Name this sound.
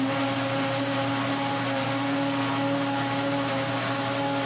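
blender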